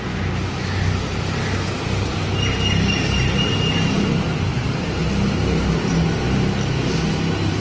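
Low, steady background rumble that swells a little in the middle, with a faint high steady tone lasting about a second and a half, about three seconds in.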